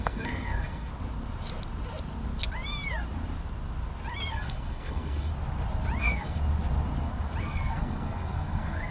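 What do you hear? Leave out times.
Very young kittens mewing.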